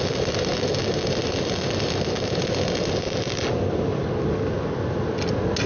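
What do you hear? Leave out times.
Stick (SMAW) welding arc from an E6013 electrode at about 120 amps, crackling steadily as a bead is run down a butt joint.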